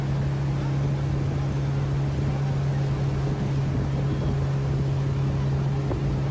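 Motorboat engine running at a steady speed, a constant drone that holds the same pitch throughout.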